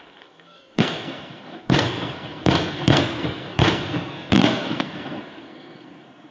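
Aerial fireworks shells going off: a small crack at the start, then about seven sharp booms roughly a second apart, each trailing off in a rolling echo. It falls quiet near the end.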